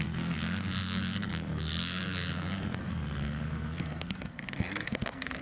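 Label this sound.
dirt bike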